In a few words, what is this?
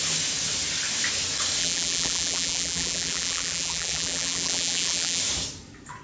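water faucet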